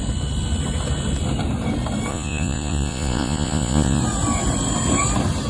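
Large electric RC aerobatic plane (Acrostar MK2, Hacker Q80 motor) taxiing on grass at low throttle: a faint motor-and-propeller whine that rises and falls in pitch about three and a half to four and a half seconds in, over a steady low rumble.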